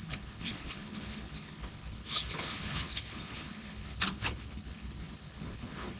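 Steady, high-pitched drone of an insect chorus, with a few faint clicks and knocks scattered through it.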